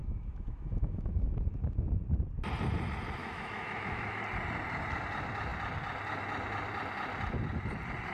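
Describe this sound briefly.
Electric drivetrain of a 6x6 RC semi truck whining, its pitch wavering with the throttle, over wind on the microphone.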